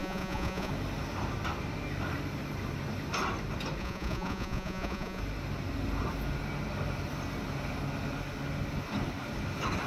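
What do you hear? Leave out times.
Heavy diesel excavator engine running steadily.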